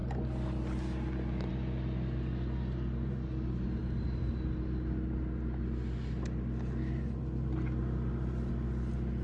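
A steady low mechanical hum at an even level, with a few brief faint clicks and rustles over it.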